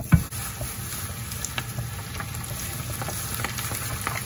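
Cornstarch-coated squid strips deep-frying in oil at about 180 °C in a saucepan: a steady bubbling sizzle with scattered crackles. A single sharp knock comes about a third of a second in and is the loudest sound.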